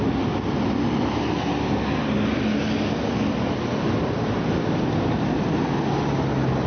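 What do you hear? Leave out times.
Steady city street traffic: taxis and cars passing close by on a busy avenue, a continuous hum of engines and tyres.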